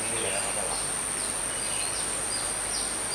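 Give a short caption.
Cicadas droning steadily at a high pitch.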